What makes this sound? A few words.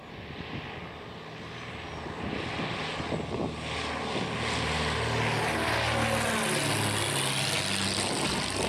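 propeller aircraft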